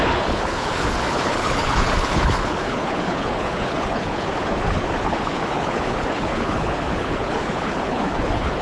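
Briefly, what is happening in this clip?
Steady rush of a small mountain stream tumbling over rocks in shallow rapids.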